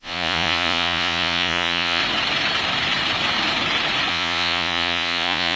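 A tall waterfall pouring off a cliff onto a road, making a steady rushing noise, mixed with the low running of vehicle engines.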